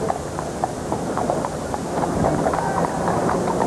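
Several racehorses walking, their hooves clip-clopping in an irregular run of knocks over a steady background of crowd noise.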